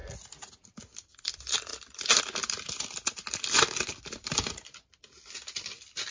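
Plastic wrapper of a trading-card bonus pack being torn open and crinkled. The crackling is loudest through the middle and turns softer and patchier near the end.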